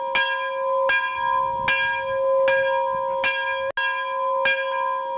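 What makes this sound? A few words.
bell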